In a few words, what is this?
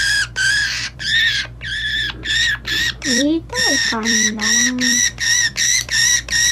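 budgie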